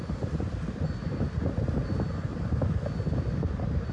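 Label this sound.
wind noise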